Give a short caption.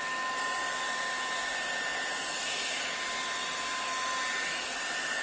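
Handheld craft heat tool blowing hot air over wet alcohol ink on acetate to push the ink and dry it: a steady fan rush with a high, steady whine.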